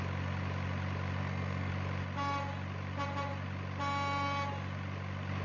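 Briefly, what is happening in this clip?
A large truck's engine running steadily.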